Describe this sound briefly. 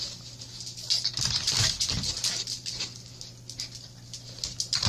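A kitten scratching and clawing at the cardboard of a soda-can box from inside, in irregular bouts of scratchy rustling and clicks with short pauses between.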